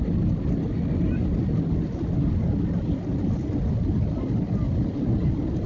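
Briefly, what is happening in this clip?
Steady jet engine and airflow roar inside the cabin of a jet airliner descending on approach, deep and even, with a faint high whine above it.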